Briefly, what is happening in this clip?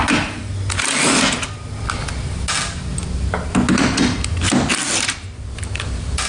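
Cordless power driver running in short bursts, about ten in all, as it spins the 5/16 hex-head case screws out of a welder's sheet-metal back panel.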